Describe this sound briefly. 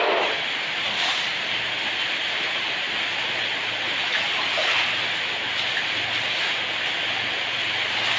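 Muddy floodwater on a house floor splashing.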